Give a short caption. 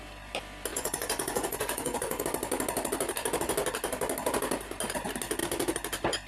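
Cream being worked by hand in a glass bowl.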